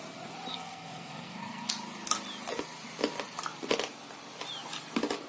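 A fried crab leg's hard shell being bitten and chewed: a series of sharp cracks and crunches, starting about one and a half seconds in and coming every half second or so.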